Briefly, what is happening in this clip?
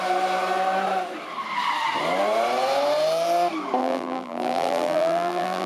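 BMW Z3 drift car's engine revving hard through continuous donuts, its pitch climbing and holding high.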